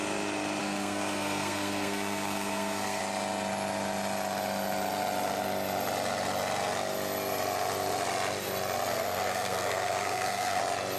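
Diesel engine of a Steyr pulling tractor running loud and steady at full load as it drags a weight-transfer sled.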